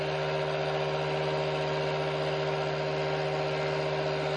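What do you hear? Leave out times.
Milling machine running steadily as its cutter trims the edge of a plate at a 2 mm depth of cut.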